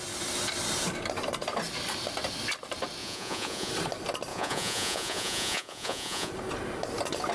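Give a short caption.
Tucker TR 610 stud welding head at work: a constant hiss laced with rapid sharp clicks and crackles as studs are fed and welded.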